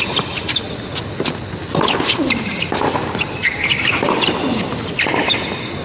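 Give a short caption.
Tennis rally.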